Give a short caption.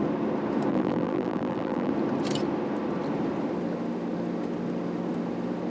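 Nissan Vanette van driving on a wet road, heard from inside the cab: a steady engine hum over tyre and road noise.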